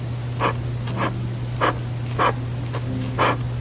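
Posca paint marker tip stroking on paper: about five short, faint strokes roughly half a second apart, over a low steady hum.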